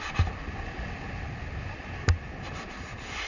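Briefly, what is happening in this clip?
Steady wind rushing over the microphone of a tandem paraglider gliding in to land.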